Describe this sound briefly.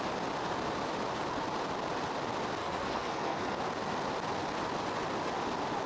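River rapids: whitewater rushing over rocks in a loud, steady roar of water.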